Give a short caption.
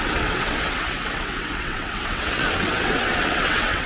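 Small sea waves breaking and washing up a sandy shore.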